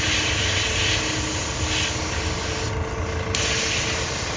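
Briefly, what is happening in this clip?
Airbrush spraying paint with a steady hiss that stops briefly several times and starts again, over a constant low rumble.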